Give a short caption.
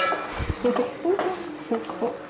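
A steel spoon stirring thick chicken curry masala in a metal pot on a gas stove.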